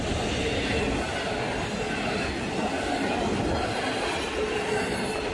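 Freight train passing at speed, a cut of empty intermodal cars: a steady rumble and rattle of steel wheels on the rails, with a faint high ring over it.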